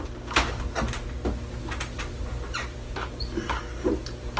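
Damp cloth rubbing over a microwave's glass door and stainless steel front, giving a string of short, irregular squeaks.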